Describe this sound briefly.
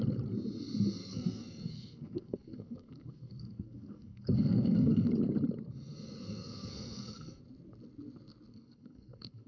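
Scuba diver breathing through a regulator underwater.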